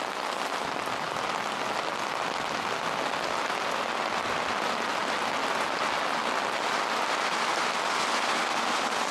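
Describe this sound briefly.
Rain falling steadily on wet city streets and pavements.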